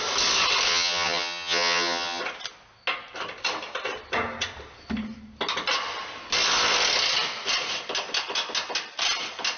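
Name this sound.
impact wrench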